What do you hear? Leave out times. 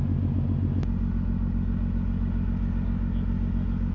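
Steady low machinery drone with a fast, even throb, like large engines or generators running.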